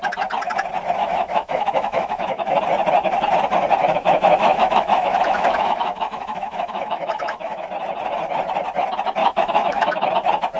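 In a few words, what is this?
chicken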